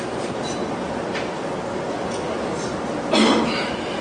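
A single loud cough about three and a half seconds in, over a steady hum of room noise.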